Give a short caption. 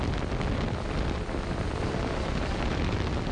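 Thunder Tiger TTRobotix Ghost+ quadcopter's motors and 12-inch propellers buzzing close to the GoPro's microphone, mixed with heavy wind buffeting.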